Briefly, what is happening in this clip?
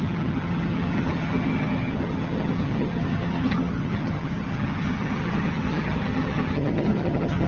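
Heavy diesel construction machinery running steadily: a Caterpillar 345C L hydraulic excavator's engine working under load as it digs, with a few sharp metallic clanks.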